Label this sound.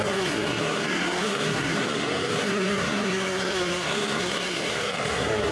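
truck engine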